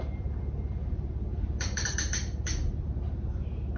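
Plastic knobs on a toy play kitchen's stove clicking as a toddler turns them: a quick run of about six clicks about two seconds in, over a steady low hum.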